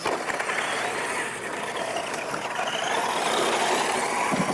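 Radio-controlled monster trucks racing across a dirt track: their motors running at full throttle and tyres churning on loose dirt, with a few sharp knocks as trucks land off wooden ramps. The noise swells about three to four seconds in.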